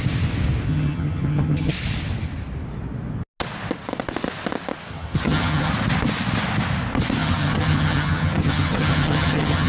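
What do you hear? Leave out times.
Aerial fireworks: a few separate bangs.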